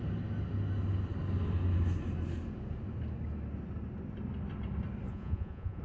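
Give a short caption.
Heavy trucks' diesel engines running in slow stop-and-go traffic, heard from inside a vehicle cab as a steady low hum.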